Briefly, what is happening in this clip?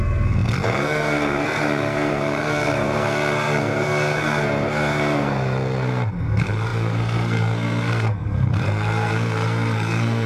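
Turbocharged Can-Am Maverick X3 side-by-side engine at high revs under load in a mud race, heard from the cockpit.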